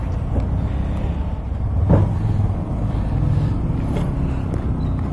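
Steady low rumble of road traffic, with a brief knock about two seconds in.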